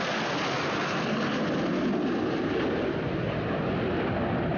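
Jet engines of a formation of Blue Angels F/A-18 jets flying past, a loud, steady noise.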